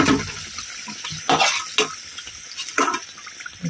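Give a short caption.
Green-pea kachoris sizzling in hot oil in a kadhai, with a metal utensil knocking and scraping against the pan several times as they are turned and lifted out.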